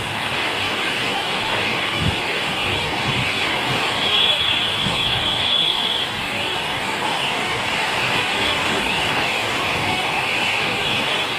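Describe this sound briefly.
Heavy monsoon rain pouring onto a wet road: a loud, steady hiss.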